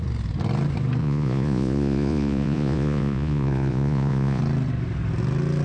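ATV engine running under throttle while riding. The revs rise and fall twice: up about one and a half seconds in, down about a second later, and up again near the end.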